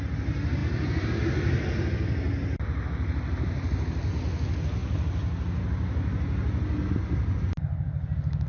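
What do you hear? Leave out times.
Off-road vehicle engine idling steadily with a fast low pulsing.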